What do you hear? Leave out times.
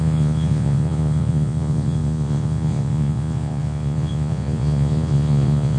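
A vehicle engine running steadily.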